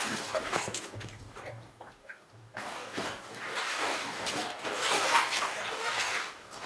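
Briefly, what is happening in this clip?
A caver moving through a cave passage.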